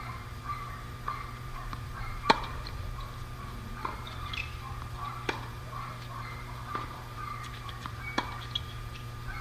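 Tennis ball struck by rackets and bouncing on a hard court during a doubles rally: a series of sharp pops roughly a second apart, the loudest about two and a half seconds in.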